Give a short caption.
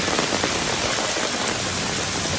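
Heavy rain falling steadily, a dense even hiss with no letup.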